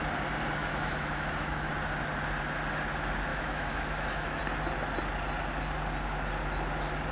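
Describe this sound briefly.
Indian Railways WDG4D and WDG4 diesel locomotives working in multiple, a steady engine drone as the train draws closer, swelling slightly.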